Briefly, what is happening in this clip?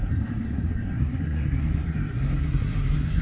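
Steady low outdoor rumble with a faint constant hum over it, growing slightly louder.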